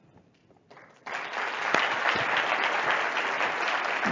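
Audience applauding, starting suddenly about a second in after a brief hush.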